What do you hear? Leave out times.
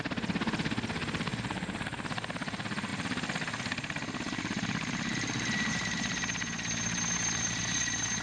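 Mi-8T helicopter running close by, its two turboshaft engines and main rotor going.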